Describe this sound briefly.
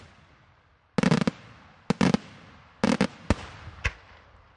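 Daytime aerial fireworks.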